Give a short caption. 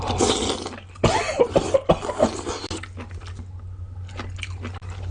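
Close-up eating sounds: chewing on mouthfuls of kimchi stew and bibimbap, mixed with many short clicks and scrapes of wooden spoons scooping from the stew pan and metal plate.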